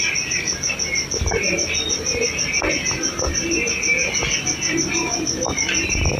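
A cricket chirping in a fast, even pulse, faint and steady throughout, with a few sharp clicks and knocks scattered over it, the sharpest a little over two and a half seconds in.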